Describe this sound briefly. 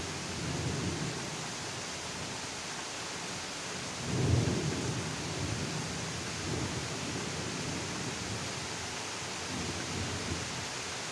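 Thunder rumbling over steady rain.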